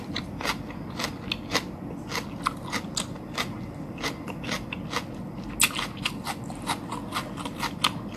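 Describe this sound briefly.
Raw celery stalk being bitten and chewed close to the microphone: a steady run of crisp crunches and crackles.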